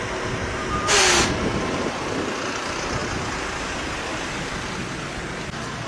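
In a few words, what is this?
ambulance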